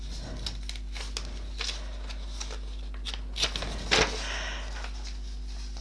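Sheets of paper being handled and rustled, with a few light clicks and taps; the loudest rustling comes around three and a half seconds in.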